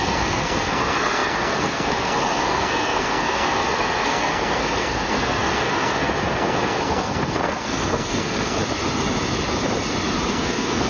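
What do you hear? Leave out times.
Freight train of covered hopper wagons approaching and passing at speed.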